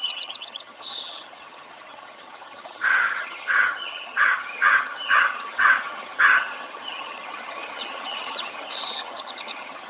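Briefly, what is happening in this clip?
Several birds chirping and trilling over a steady rushing hiss like flowing water.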